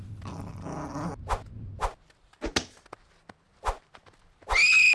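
Soft taps and thuds of juggling beanbag balls being caught and dropped, then, near the end, a short high-pitched dog-like yelp that rises and falls.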